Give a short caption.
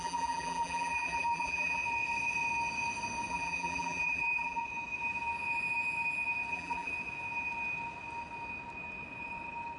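CSX double-stack intermodal freight train's well cars rolling past with a low rumble.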